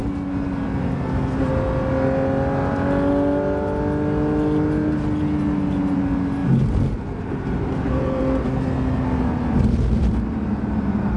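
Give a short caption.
Porsche 992 GT3's 4.0-litre naturally aspirated flat-six engine heard from inside the cabin while lapping a track. Its pitch rises and falls, with several abrupt shifts.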